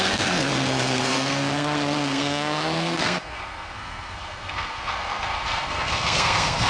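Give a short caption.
Four-wheel-drive rally cars, Subaru Impreza and Mitsubishi Lancer Evolution types, revving hard through a tight gravel hairpin one after another. Engine pitch climbs and drops with throttle and gear changes over the hiss of gravel.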